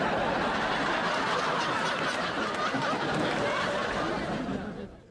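Many people laughing together. The laughter starts suddenly, holds steady and fades out near the end.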